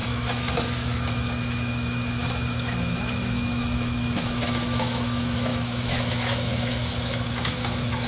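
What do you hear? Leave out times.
Philips masticating slow juicer's motor humming steadily while its auger grinds a whole, uncut apple.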